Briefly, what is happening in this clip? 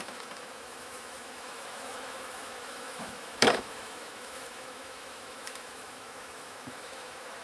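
Honeybees buzzing steadily around an open hive, broken by a few sharp wooden knocks.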